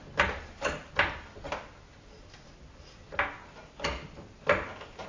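Hydraulic floor jack being pumped by its long handle to lift a car, a faint short click with each stroke: about two strokes a second at first, a pause of about a second and a half, then several slower strokes.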